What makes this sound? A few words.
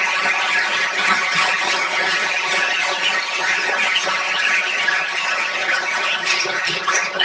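applause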